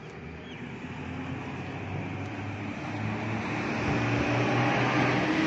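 A motor vehicle's engine running steadily, growing gradually louder.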